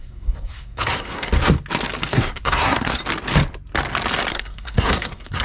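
Clear plastic parts bags crinkling and rustling irregularly as they are handled and shifted on a mat, with a few dull thumps as bagged parts are set down.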